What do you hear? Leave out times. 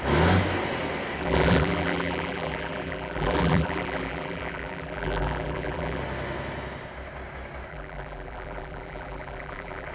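A semi truck's diesel engine, the Marmon 57P's, starts and runs at a fast idle.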